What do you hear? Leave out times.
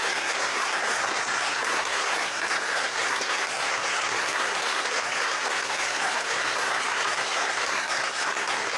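A large crowd clapping steadily and without a break, a sustained minute of applause given as a tribute to someone who has died.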